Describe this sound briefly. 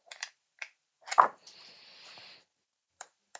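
Pages of an artbook being turned and handled: scattered light clicks and taps.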